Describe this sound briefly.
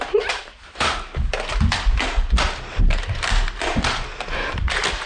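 An irregular run of knocks and thuds: footsteps on a hardwood floor and the bumps of a handheld camera being carried at speed, with brief voices at times.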